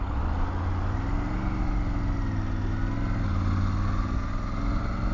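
Triumph Tiger 900 GT Pro's three-cylinder engine pulling at low road speed, its pitch rising a little about one and a half seconds in and easing back later, over steady wind and road noise.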